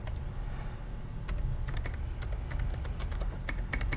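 Computer keyboard typing, faint: a few scattered key clicks, then a quicker run of keystrokes from about one and a half seconds in, over a low steady hum.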